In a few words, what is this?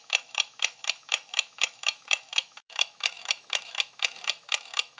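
clock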